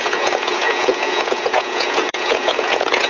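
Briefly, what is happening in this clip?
Single-stage axial compressor rig running steadily at full design speed: a constant rushing noise with a steady whine, flecked with small crackles.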